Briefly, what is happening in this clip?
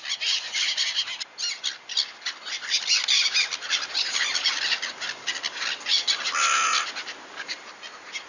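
A flock of black-headed gulls calling without a break, many harsh, high screeching calls overlapping.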